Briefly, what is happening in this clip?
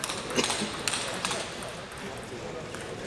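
Table tennis rally.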